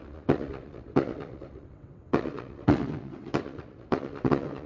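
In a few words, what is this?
fireworks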